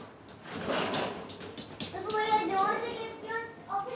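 A brief scraping or rustling noise about a second in, then a young child's voice talking faintly from farther off.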